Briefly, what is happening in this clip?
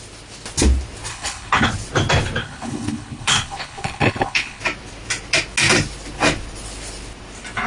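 Irregular clicks and knocks of a Chassepot M1866 rifle being handled on a workbench: metal parts and the wooden stock knocking and clicking as it is picked up and turned over.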